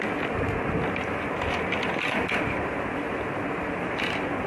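Scattered light clicks and taps of a screwdriver and fingers working at a projector's circuit board and plastic casing, with a quick run of three sharper clicks about two seconds in, over a steady hiss.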